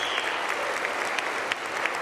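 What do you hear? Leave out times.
Audience applauding steadily for the full length.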